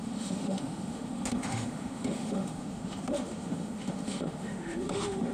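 A long steel ladle stirring chicken pieces and masala powder in a large metal cooking pot, knocking sharply against the pot three times, with a steady sizzle of the meat cooking underneath.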